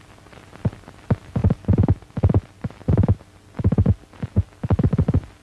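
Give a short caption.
Key thumps heard in a telephone receiver.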